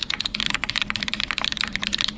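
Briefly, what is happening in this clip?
Steady fast typing on a Midway60 mechanical keyboard with lubed and filmed AE Raed switches on an aluminium plate, under GMK Bloogaloo keycaps.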